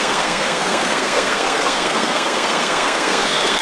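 River rapid flowing: a steady, even wash of running water.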